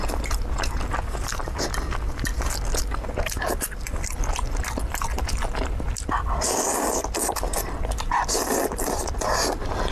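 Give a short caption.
Close-miked wet chewing and biting of saucy meat, with many small lip smacks and mouth clicks.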